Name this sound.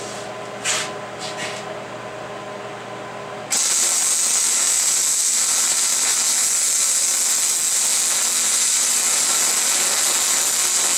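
welding arc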